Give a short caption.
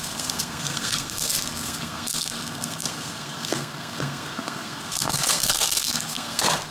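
A trading-card pack being torn open by hand, its wrapper crinkling.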